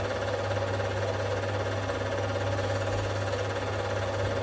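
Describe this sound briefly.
Home-movie film projector running: a steady, unchanging mechanical whirr with a constant low hum.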